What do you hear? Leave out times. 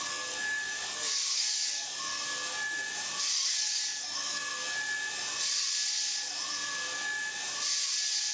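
A C.R. Onsrud F74HD15 5-axis CNC router's spindle runs with a steady high whine while its cutter machines a small block.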